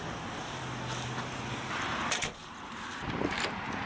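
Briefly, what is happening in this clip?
Steady hum of street traffic.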